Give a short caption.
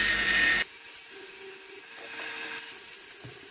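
Power drill with a diamond faucet-hole core bit grinding through a Fantasy Brown stone countertop slab, a continuous rough grinding and scraping.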